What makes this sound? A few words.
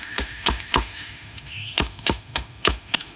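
hatchet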